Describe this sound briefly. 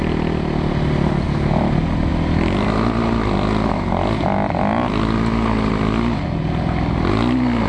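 Quad (ATV) engine running hard on a muddy dirt trail, the revs repeatedly rising and falling as the rider works the throttle and shifts. A single short knock comes late on.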